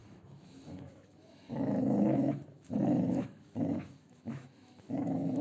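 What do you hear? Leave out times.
Chocolate Labrador play-growling while tugging on a rope toy.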